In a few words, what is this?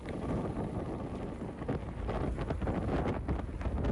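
wind noise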